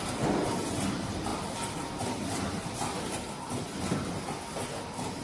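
Automatic cartoning machine running: a steady mechanical clatter of repeated knocks and clicks over a continuous hiss.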